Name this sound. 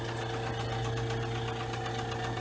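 jukebox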